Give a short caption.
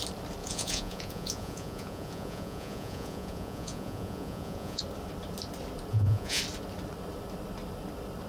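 Scattered light rustles and sharp little clicks.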